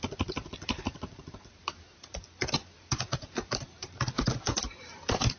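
Computer keyboard typing. A quick run of soft key taps lasts about a second and a half, then comes a short pause, then louder, separate keystrokes type out words.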